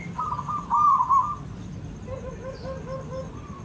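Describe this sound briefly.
Zebra dove (perkutut) singing.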